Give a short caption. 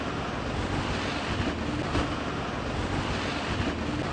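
Road traffic noise with a car engine running, steady throughout.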